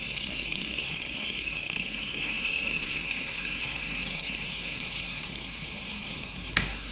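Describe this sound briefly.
N gauge model diesel locomotive and wagons running on track out of view.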